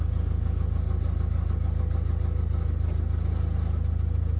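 Narrowboat's diesel engine running steadily, a low even chugging with no change in speed.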